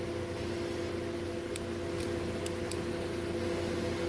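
A steady background hum with a few faint, light clicks around the middle as small brass standoffs are handled and fitted onto a circuit board.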